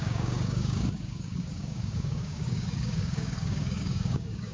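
A steady low engine rumble, as of a motor vehicle running nearby, a little louder in the first second.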